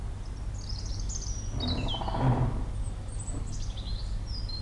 I was on my way to work when I noticed the sound of a Woodpecker up in the trees above the high wall to my left. Leant against the wall and listened to the woodpecker, then noticed that on the other side of the path, beyond the fence, someone was doing some sort of DIY. So you can hear on the one side the woodpecker and on the other side of the path, occasional hammerings and saw-rippings. You can also hear distantly the traffic of London Road; Crows; many other birds; and the occasional cyclist or walker using that path. It is a great path and I love walking on it. Often hear Robins, too.